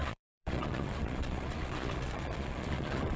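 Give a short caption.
Massey-Harris stationary baler at work.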